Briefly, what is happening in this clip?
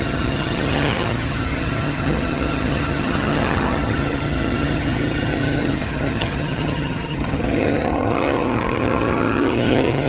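Honda CRF250L's single-cylinder four-stroke engine running under way.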